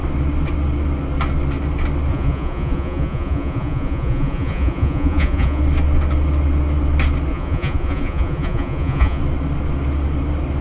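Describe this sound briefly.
Cat 308CR excavator's diesel engine and hydraulics running steadily, heard from inside the cab, the low hum swelling and easing as the arm works.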